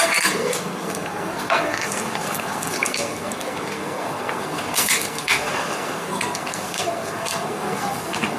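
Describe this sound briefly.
Hand-held metal lemon squeezer pressing a lime.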